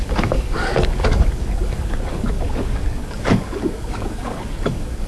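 Small fishing boat on choppy lake water: a steady low rumble with water slapping the hull, and a few light knocks.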